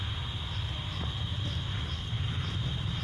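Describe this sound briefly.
Night-time insect chorus: a steady high trill.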